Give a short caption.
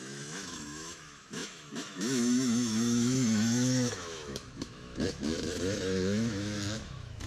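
Two-stroke dirt bike engine revving hard, its pitch rising and falling again and again as the rider works the throttle and shifts.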